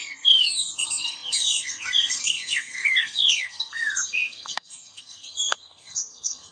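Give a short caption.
Green-winged saltators (trinca-ferro) singing in competition: a fast, jumbled stream of short sweeping whistled notes, overlapping almost without pause.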